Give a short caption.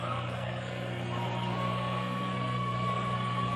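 Tractor engine running steadily.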